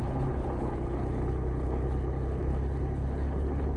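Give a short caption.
Hero XPulse 200's single-cylinder engine running steadily under the rider as the motorcycle is ridden.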